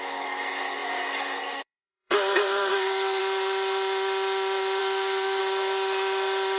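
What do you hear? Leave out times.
Pressure washer running steadily, its high-pressure spray hissing on concrete, with a steady held whine over the hiss.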